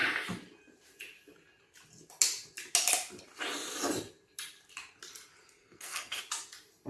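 Close-up eating noises: slurps, lip smacks and chewing, in short irregular bursts with a few sharp clicks.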